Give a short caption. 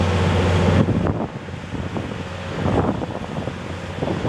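A low, steady engine or machinery hum in a harbour, with wind buffeting the microphone.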